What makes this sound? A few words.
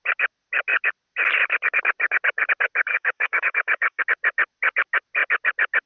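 kingfisher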